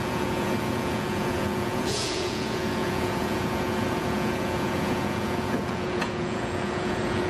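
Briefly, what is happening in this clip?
Peddinghaus HSFDB 2500 B CNC plate processor's drilling spindle cutting into steel plate.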